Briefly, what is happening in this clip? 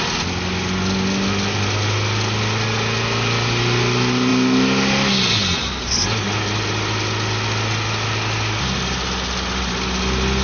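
Tuned Honda Integra DC2's VTEC-equipped B20B four-cylinder engine under way, revving up and falling back sharply at gear changes several times.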